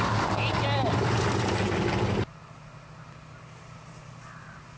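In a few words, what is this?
vehicle engine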